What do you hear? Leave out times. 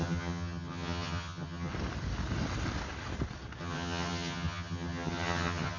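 Wind rushing over a phone microphone as a skier goes downhill, with skis hissing over the snow in swells that come and go.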